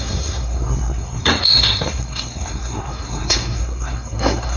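A steady high-pitched tone, with a few soft clicks and knocks of small car parts being handled; the loudest knock comes about one and a half seconds in.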